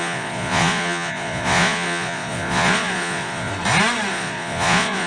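Minarelli 50 cc rotary-disc-valve two-stroke racing engine of a PCB Minarelli 50 replica, running on its paddock stand and revved in short throttle blips about once a second. Each blip rises sharply in pitch and then falls back.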